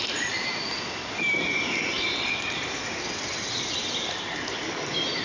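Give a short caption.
Woodland birds singing.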